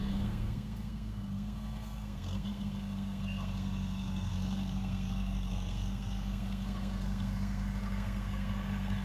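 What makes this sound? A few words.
diesel engine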